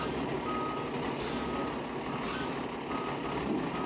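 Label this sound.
fire engine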